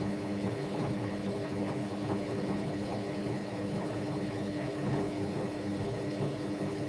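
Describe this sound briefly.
AEG Lavamat Protex L72475FL washing machine tumbling its drum of wet, sudsy laundry in the wash phase: a steady motor hum under the slosh and rumble of clothes and water.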